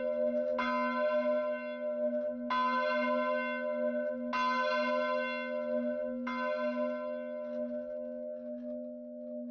Saint-Jean-Pierre-Fixte, France - St-Jean-Pierre-Fixte (Eure-et-Loir)
St-Jean-Pierre-Fixte (Eure-et-Loir)
Volée automatisée